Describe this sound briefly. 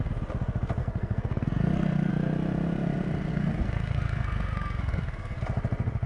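Honda CRF250 Rally's single-cylinder engine under way, heard on the bike.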